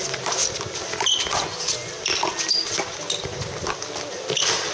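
A one-wall handball rally: the small ball smacked by bare hands and slapping off the wall and the court surface, making irregular sharp claps about two a second. Brief high squeaks of shoes on the court come in between.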